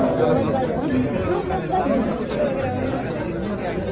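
Indistinct chatter of several people talking at once in a small crowd.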